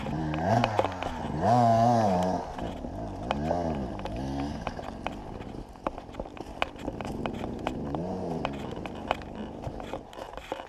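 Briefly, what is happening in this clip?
2019 KTM 300 XC's two-stroke engine revving up and down in several surges while picking over rough trail, with sharp clicks and knocks throughout.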